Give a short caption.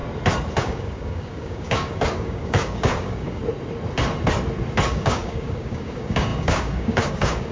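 Freight train wagons rolling past, their wheelsets clicking over the rail joints in quick groups, over a steady rumble.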